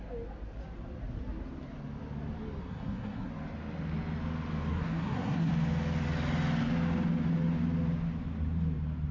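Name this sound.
vehicle engine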